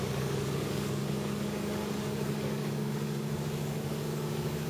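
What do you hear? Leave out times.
Exhaust of a 2001 Super Air Nautique wakeboard boat's inboard engine, pulling hard to lift a wakeboarder out of the water, a steady low drone.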